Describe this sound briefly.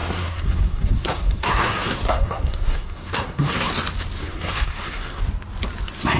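Rubbish being sorted by hand: irregular rustling and crinkling of aluminium foil and other litter.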